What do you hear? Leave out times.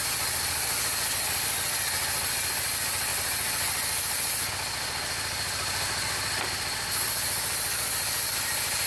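A sawmill's log band saw running, with a steady low drone from its drive.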